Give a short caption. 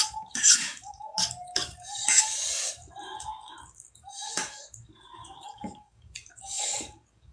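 Ramen noodles slurped and chewed close to the microphone.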